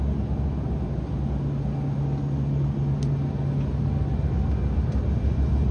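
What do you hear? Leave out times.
Cabin noise of a Dash 8 turboprop airliner in flight: the engines and propellers make a steady drone. A deep hum slowly swells and fades, with fainter steady whining tones above it.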